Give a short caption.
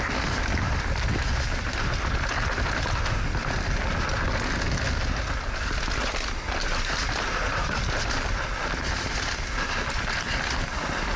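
Mountain bike descending a dirt singletrack, heard from a camera on the rider: continuous wind buffeting on the microphone over the crunch of tyres on dirt and a steady clatter of the bike over rough ground.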